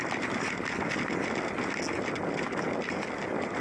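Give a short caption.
Mountain bike riding over a snowy trail: a steady rumble of the tyre on snow, with frequent rattles and clicks from the bike and wind on the microphone.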